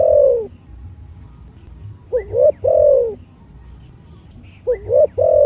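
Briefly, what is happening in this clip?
Spotted dove cooing.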